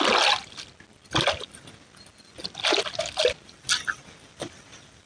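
Hands washing cut yam pieces in a basin of water: several brief, faint splashes and sloshes as the pieces are rubbed and moved about.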